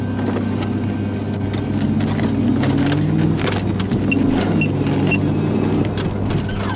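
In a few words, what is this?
police siren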